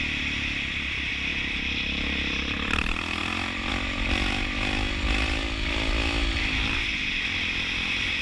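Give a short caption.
Honda XR650L's air-cooled single-cylinder four-stroke engine running under way at road speed, its pitch rising and falling several times as the throttle and gears change.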